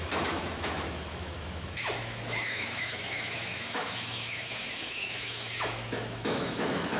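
Handheld power tool running steadily for about four seconds on a Lancaster bomber's aluminium fuselage skin, removing a damaged section of skin. Sharp knocks and taps on the metal come before and after it.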